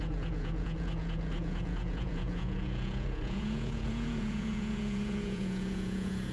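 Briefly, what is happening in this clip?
Pro Stock pulling tractor's turbocharged diesel engine running flat out under load as it drags a weight-transfer sled, heard from on the sled.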